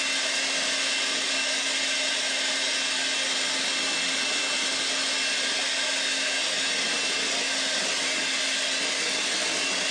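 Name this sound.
hand mixer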